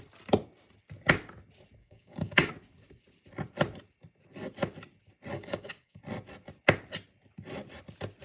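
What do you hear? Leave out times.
A kitchen knife cutting carrots on a cutting board: irregular sawing strokes and sharp knocks of the blade striking the board.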